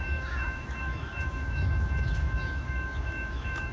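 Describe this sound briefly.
Approaching Amtrak passenger train.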